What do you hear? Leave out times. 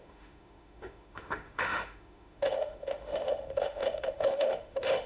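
Steel nuts being spun by hand down a threaded steel rod inside nested terracotta pots: a fast, steady run of fine clicks.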